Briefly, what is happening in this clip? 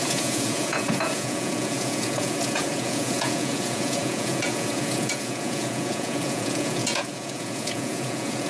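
Vegetables sizzling in a frying pan as they are stir-fried, with a spatula clacking and scraping against the pan many times at an uneven pace.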